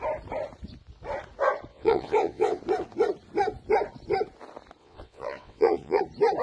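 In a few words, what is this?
dog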